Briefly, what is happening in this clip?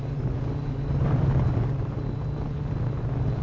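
Drone's motors and propellers buzzing, with a rushing air noise over a steady low hum.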